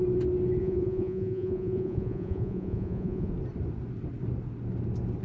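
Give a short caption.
Airbus A330 cabin noise: a steady engine hum over a low rumble.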